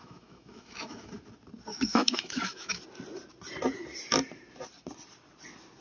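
Cardboard toy box being handled: rubbing and scraping of cardboard with a few short clicks, the sharpest about four seconds in.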